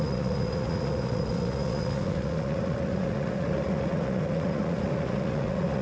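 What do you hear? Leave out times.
Long-range FPV quadcopter's motors and propellers whining.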